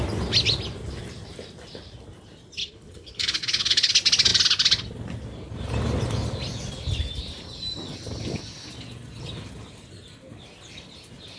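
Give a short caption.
House sparrows chirping and fluttering their wings as a flock feeds on the ground, with several bursts of wing flapping as birds land and take off.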